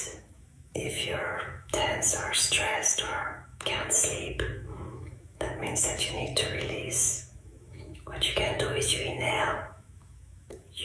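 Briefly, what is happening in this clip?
A woman whispering slowly in short phrases, with pauses between them.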